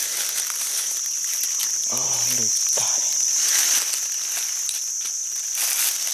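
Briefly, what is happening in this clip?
Insects droning steadily at a high pitch, with dry fallen leaves crunching and crackling underfoot at irregular intervals.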